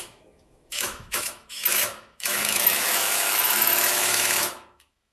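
Cordless impact wrench spinning a lug nut down on a wheel-stud installer tool, pulling a new longer wheel stud through the hub. It runs in a few short bursts, then for about two seconds without stopping, then one last short burst near the end.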